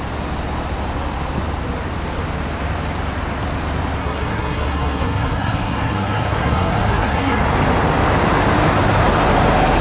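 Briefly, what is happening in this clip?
Shuttle buses driving past: a steady low engine hum with two louder passes, each swelling up and fading away.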